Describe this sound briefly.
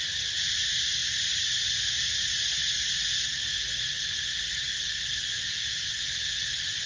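A steady, high-pitched insect drone that does not change, with a faint low rumble beneath it.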